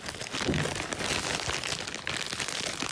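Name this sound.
plastic bag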